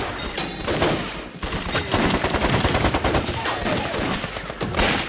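A dense volley of gunfire, many shots fired in quick, overlapping succession.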